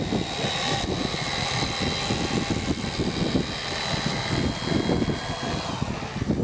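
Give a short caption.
Electric fillet knife running, its motor-driven blades buzzing as they saw through the flesh of a large black grouper, with a thin high whine that comes and goes.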